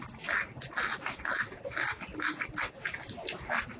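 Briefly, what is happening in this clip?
Close-miked chewing of a mouthful of food with the lips closed, a dense run of wet mouth clicks and smacks.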